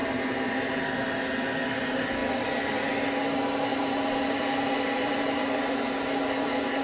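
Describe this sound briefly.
Handheld hair dryer running steadily, drying damp bangs: a constant rush of air with a steady motor hum.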